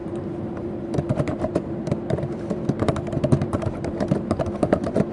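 Typing on a computer keyboard: a fast, irregular string of key clicks, thickest after about a second in, over a steady low hum.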